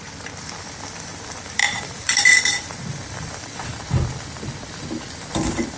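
Beef slices sizzling in a hot wok while a metal wok spatula stirs them, scraping and clanking against the pan. A few sharp ringing clanks come about two seconds in.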